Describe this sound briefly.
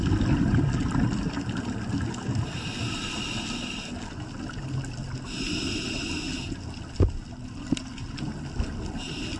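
Scuba diver breathing through a regulator underwater.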